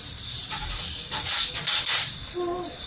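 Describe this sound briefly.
Scratchy rubbing and picking of fingers working over raw pork trotters, a soft hiss that swells and fades with the hand movements.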